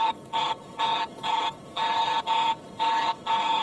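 Garrett AT Pro International metal detector giving its low iron tone in Standard mode as the coil sweeps over an iron square nail: about nine short beeps of one steady pitch, two or three a second. The low tone marks the target as iron.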